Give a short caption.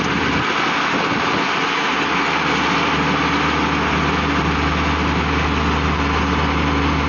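Heavy diesel engine of a Dongfeng dump truck running.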